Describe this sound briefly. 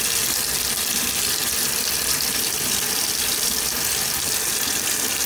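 Tap water running steadily into a bathroom sink while hands are rubbed together under the stream during a hand wash.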